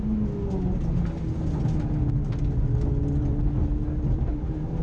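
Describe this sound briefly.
Rally car engine heard from inside the cabin, driven hard: its pitch climbs under acceleration and drops at gear changes and braking, over constant road noise.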